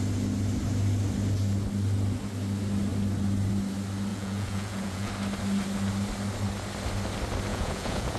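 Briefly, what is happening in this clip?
Motor cruiser's Volvo Penta inboard engine droning steadily at cruising speed, over a steady rushing hiss of wind and water.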